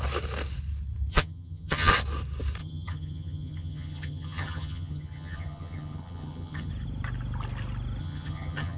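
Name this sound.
scoop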